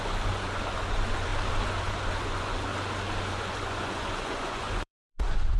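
Shallow creek flowing over rocks, a steady rush of water close by. The sound cuts out completely for a moment about five seconds in.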